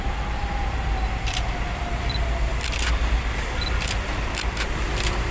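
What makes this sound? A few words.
camera shutter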